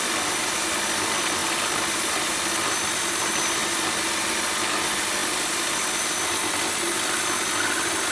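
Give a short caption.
Small end mill on a lathe milling setup cutting a metal bar, with the steady whine of its drive motor and the rush of the cut.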